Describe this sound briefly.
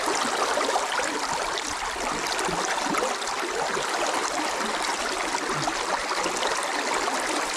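Shallow river water rushing steadily over a stony bed, with splashing from legs wading through the current and a few dull low thumps.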